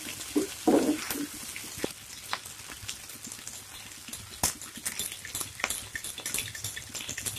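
Beef, onion and capsicum sizzling in soy sauce and ketchup in a frying pan: a steady hiss with many small pops and crackles. A wooden spatula stirs through the pan briefly at the start.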